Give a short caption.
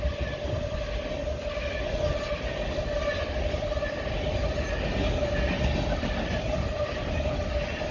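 Union Pacific freight train of empty cars rolling past: a steady rumble with a steady whine running through it, and wind buffeting the microphone.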